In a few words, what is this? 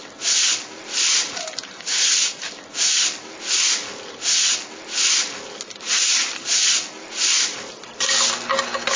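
rooster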